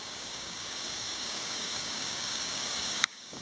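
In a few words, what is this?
ambient noise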